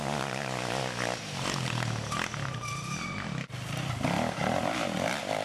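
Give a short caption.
Dirt-bike engines revving hard as off-road motorcycles race past on a forest trail, the engine note climbing and dropping with each gear change and pass.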